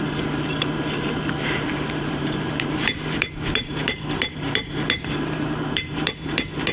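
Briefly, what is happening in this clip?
Hand hammer striking a steel punch driven into the hole of a red-hot railroad spike on an anvil, enlarging the eye of a bottle opener.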